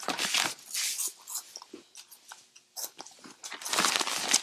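Crunchy pea-flavoured Cheetos snacks being bitten and chewed close to the microphone, a run of crisp crackling crunches that is busiest near the start and again in the last couple of seconds, with the plastic snack bag rustling as gloved hands reach into it.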